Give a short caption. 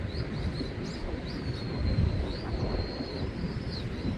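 Rough sea surf after rain: a loud, steady low rumble of breaking waves that swells and eases.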